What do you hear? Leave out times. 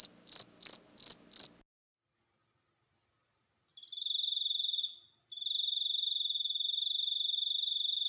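Crickets calling.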